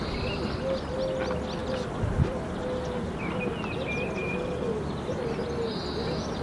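Birds chirping and trilling over a low, wavering hum that breaks off and returns every second or so.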